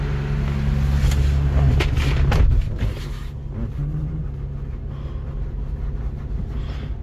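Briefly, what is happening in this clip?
Jeep Wrangler engine idling steadily.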